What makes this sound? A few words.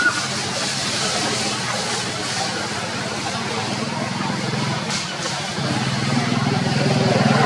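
voices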